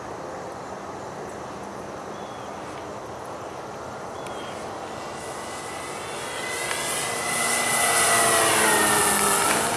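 Radio-controlled Hangar 9 P-47 Thunderbolt model plane making a low pass: its engine and propeller are faint at first, grow loud over the second half, then drop in pitch as it goes by near the end.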